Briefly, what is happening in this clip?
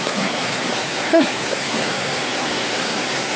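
Shallow river running over a gravel bed, a steady rushing, with a few short voice sounds scattered through.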